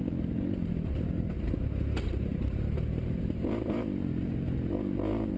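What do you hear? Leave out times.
Dirt bike engine running under load on a rough trail, its revs rising and falling again and again with the throttle. Occasional sharp knocks and rattles come through over the top.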